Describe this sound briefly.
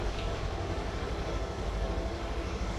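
A motorcycle engine idles steadily inside an enclosed rail shuttle carriage.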